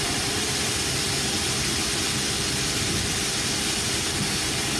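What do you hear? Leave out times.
CNC milling machine running, its spindle turning a small cutter that machines a linen phenolic cylinder held in a rotary fixture: a steady, hissing machine noise.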